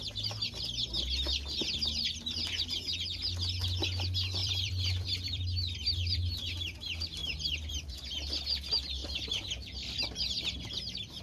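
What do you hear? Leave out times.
A flock of about forty 35-day-old kampung chicks peeping continuously, many short high calls overlapping into a constant chorus.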